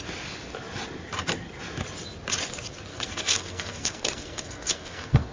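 Glossy foil trading cards (2016 Panini Phoenix football) being flipped and slid one behind another in the hands, with an irregular run of sharp little flicks and rustles as each card moves. Two dull thumps near the end.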